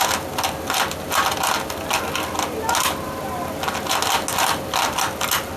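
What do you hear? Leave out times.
Rapid, irregular clacking of a 3x3 Rubik's Cube's plastic layers being turned by the fingers during a speedsolve, the turns coming in quick runs with short pauses between.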